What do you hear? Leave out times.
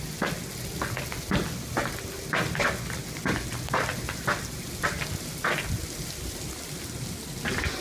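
Sleet falling: a steady hiss with scattered, irregular sharp ticks of ice pellets striking hard surfaces.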